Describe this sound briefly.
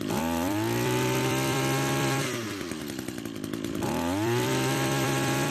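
Echo SRM-210 string trimmer's small two-stroke engine, running with its air filter off.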